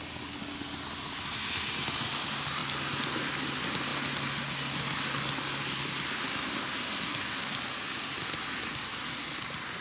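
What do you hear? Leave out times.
KATO N-gauge D51 498 model steam locomotive and its passenger coaches running on sectional track: a steady high hiss of wheels on rail and the small drive motor.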